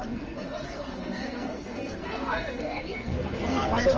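Crowd chatter: several women's and men's voices talking over one another, none clear, growing louder near the end.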